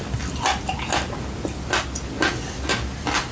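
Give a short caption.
Close-miked chewing of a mouthful coated in black sesame seeds.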